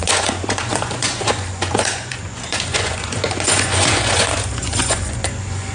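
A paper-and-foil coffee bean bag crinkling and rustling as it is opened and handled, with a run of sharp clicks and taps, over a low steady hum.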